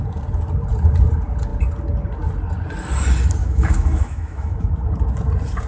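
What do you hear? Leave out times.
Steady engine and road rumble heard inside a moving car's cabin.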